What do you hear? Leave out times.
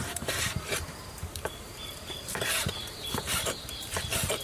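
Kitchen knife cutting cooked offal on a wooden cutting board: irregular knocks of the blade against the board.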